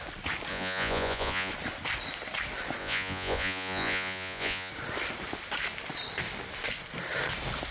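Footsteps of a person walking at an even pace on a dry dirt and leaf-litter bush track, about two steps a second, with a quick cluster of sharp clicks about a second in.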